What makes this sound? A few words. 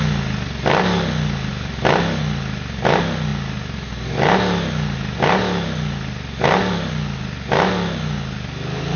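motorcycle exhaust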